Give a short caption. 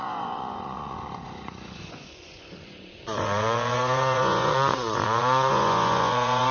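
STIHL two-stroke gasoline chainsaw cutting through coconut palm wood.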